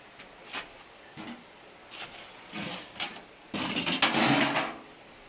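Plastic scoop scraping through ground grain feed in a wooden trough, several short rasps, then a louder pour of the feed into a bucket lasting about a second, starting about three and a half seconds in.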